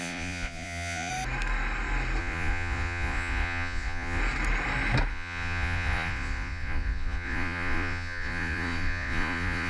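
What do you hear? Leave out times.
Formula offroad buggy's engine heard through an onboard camera, running hard as the car works up a steep muddy hill, under a loud rush of spraying mud.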